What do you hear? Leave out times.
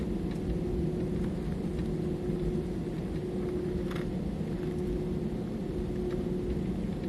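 Steady jet engine rumble and hum heard inside an airliner's cabin while it taxis.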